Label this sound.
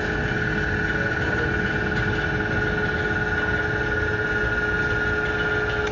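valve actuator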